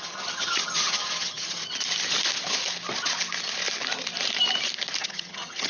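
Paper mailer and tissue paper crinkling and rustling by hand as the package is opened and a tissue-wrapped item is pulled out, with irregular crackles throughout.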